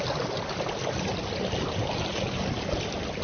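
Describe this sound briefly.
Water rushing and splashing steadily along the hull of a small plywood mini boat under way on a quiet electric motor.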